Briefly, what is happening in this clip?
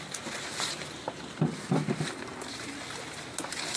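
Harvest snips clicking shut several times as grape clusters are cut from the vine, amid rustling of vine leaves and stems.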